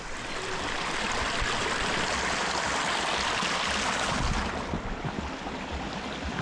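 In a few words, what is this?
food mixing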